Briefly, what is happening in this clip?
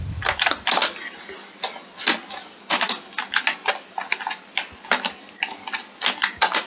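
Computer keyboard being typed on: a quick, uneven run of keystrokes with short pauses between bursts.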